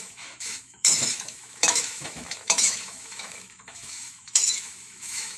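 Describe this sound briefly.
Popped popcorn being stirred in a pot with a spoon to mix in seasoning.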